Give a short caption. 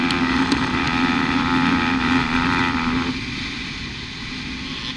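Motocross bike's engine heard from the rider's helmet, revving up and down through the throttle and gears as it is ridden round the track.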